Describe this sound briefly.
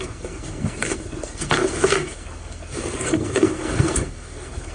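Cats scrambling at and inside a cardboard box: irregular scratches, taps and knocks of paws and claws on the cardboard and wooden floor, coming in short clusters.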